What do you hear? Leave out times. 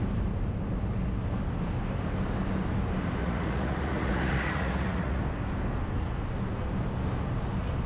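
Steady low rumble of wind and road noise from a camera riding on a moving vehicle.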